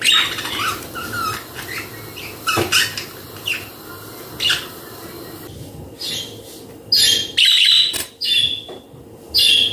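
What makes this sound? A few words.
whisk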